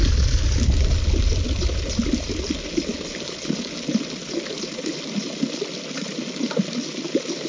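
Water trickling and lapping at the edge of a lily pond, with many small ticks, under a low rumble that dies away about three seconds in.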